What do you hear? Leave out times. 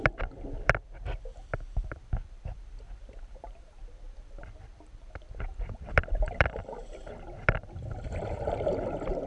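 A diver breathing underwater.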